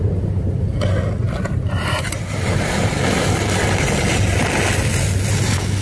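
Masking (crepe) tape being peeled up off a concrete floor on both sides of a freshly sealed expansion joint. After a faint start and one sharp click, a drawn-out rasping peel runs for the last few seconds, swelling and easing as the tape comes away.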